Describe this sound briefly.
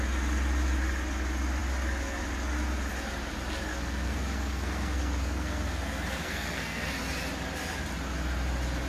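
A 2007 Jeep Wrangler's 3.8-litre V6 petrol engine running steadily with a constant low hum.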